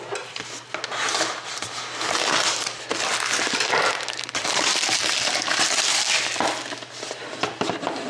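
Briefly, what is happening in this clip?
Plastic shrink-wrap being torn and peeled off a cardboard box, crinkling and crackling in irregular bursts.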